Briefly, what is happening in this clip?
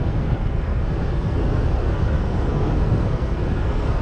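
Wind buffeting the microphone of a camera riding on a moving motorbike, over the steady low noise of the motorbike and road traffic.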